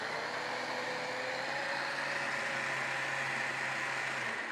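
Kenwood Cooking Chef XL food processor attachment running, grating zucchini through its fine grating disc: a steady motor whine with grating noise, winding down near the end.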